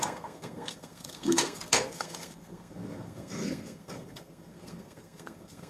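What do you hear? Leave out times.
Medical equipment being handled at a bedside trolley: a few knocks and clicks.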